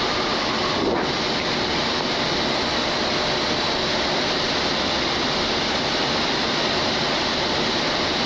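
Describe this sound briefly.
Steady rushing noise of airflow and jet engines on an airliner flight deck in flight, even throughout with a faint steady hum under it.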